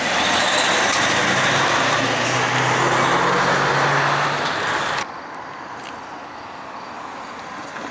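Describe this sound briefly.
Road traffic crossing a bumpy railway level crossing, with a Freightliner Cascadia semi truck's diesel engine running as it passes, along with tyre noise.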